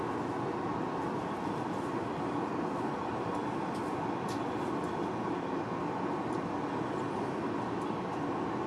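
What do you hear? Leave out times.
Steady airliner cabin noise of jet engines and airflow at cruising altitude.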